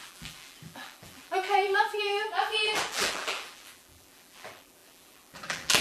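A few light knocks and household clatter, like cupboards being handled, then a voice for about a second and some rustling; near the end a sharp click as a door is opened.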